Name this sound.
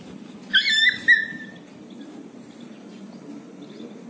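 puppy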